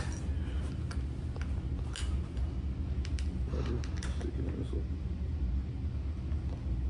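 Scattered sharp clicks and light metallic taps of a hand tool tightening bolts on a couch's brace, over a steady low hum.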